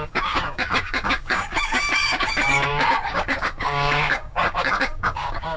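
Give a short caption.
A flock of domestic geese honking, with many short calls overlapping.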